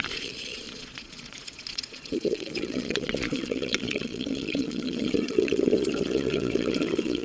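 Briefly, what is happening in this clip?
Scuba regulator exhaust bubbles rushing past the underwater camera housing in three long bursts, one for each of the diver's exhalations, with quieter gaps between breaths. A few faint clicks now and then.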